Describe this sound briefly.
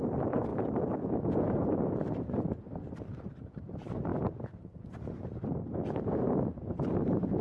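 Wind buffeting a helmet-mounted camera's microphone in gusts that swell and drop, with scattered small clicks.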